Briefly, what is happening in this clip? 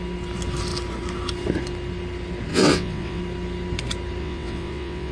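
Small clicks and taps of a Sargent lock cylinder and a thin metal tool being handled in the fingers.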